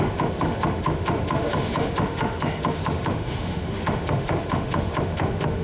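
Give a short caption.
Chef's knife dicing onion on a cutting board.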